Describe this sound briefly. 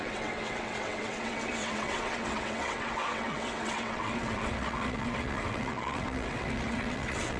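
A dog making small sounds at close range, with light clicks and rustles scattered through, over a steady low hum.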